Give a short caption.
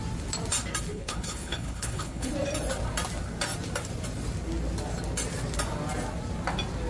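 Food sizzling on a hibachi flat-top griddle, with frequent sharp clicks and scrapes of metal spatulas on the steel, over a steady low hum.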